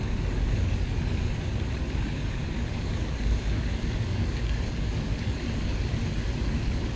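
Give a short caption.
Steady outdoor background noise: an even hiss with a low rumble beneath it, unchanging throughout, with no distinct events.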